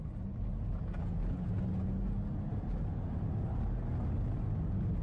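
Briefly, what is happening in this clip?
Cabin sound of a freshly ECU-remapped 2012 Toyota Alphard 3.5-litre V6 being driven hard: loud, low engine drone and road noise inside the car.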